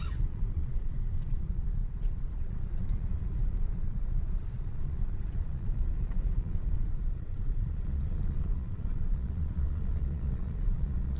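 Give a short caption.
Steady low rumble of road and engine noise inside a moving car's cabin.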